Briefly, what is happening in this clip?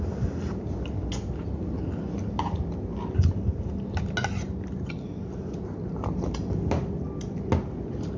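A metal spoon clinks and scrapes against a plate now and then, with close-up chewing, over a steady low hum.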